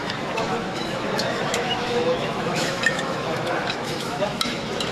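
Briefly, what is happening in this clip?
Cutlery clinking against plates, many short scattered clinks, over steady background chatter of diners.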